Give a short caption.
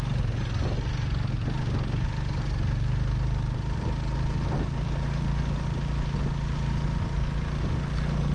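Motorcycle engine running while under way.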